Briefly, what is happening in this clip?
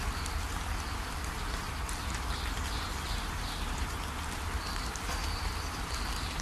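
Steady background hiss over a low rumble, with faint high-pitched chirping trills that come and go throughout.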